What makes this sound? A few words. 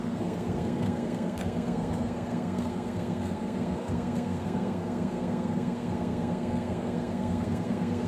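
machine hum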